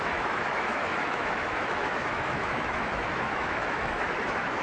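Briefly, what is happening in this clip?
Applause.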